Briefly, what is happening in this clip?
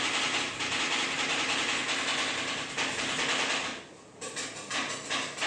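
Two steel spatulas chopping and scraping fast against the frozen steel plate of an ice cream roll machine, mashing marshmallows into the setting ice cream mix. A low steady hum comes first.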